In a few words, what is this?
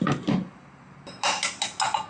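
egg cracking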